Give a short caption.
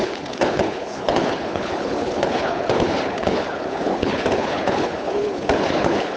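Professional fireworks display: a rapid barrage of aerial shells and ground-fired tails bursting, with many sharp bangs in quick succession and no pause between them.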